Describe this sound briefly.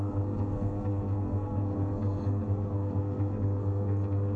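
Titan 750 W pillar drill's electric motor running steadily with no load and no bit in the chuck: a constant loud hum with several steady higher tones over it.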